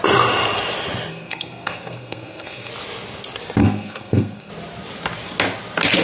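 Handling noises of a plastic-bodied electric drill: a sharp thump about three and a half seconds in as it is set down on a wooden tabletop, a second knock just after, and scattered clicks and rustles from the hands and the chuck key. The drill's motor is not running.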